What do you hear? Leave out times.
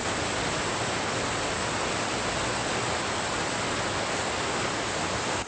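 Mountain stream rushing over rocks, a steady even wash of water.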